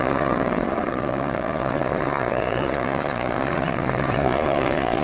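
Light single-engine helicopter hovering, its rotor and turbine making a loud, steady drone with a constant low hum.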